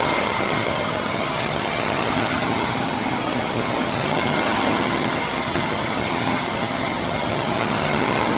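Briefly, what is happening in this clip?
Vacuum cleaner running steadily over carpet.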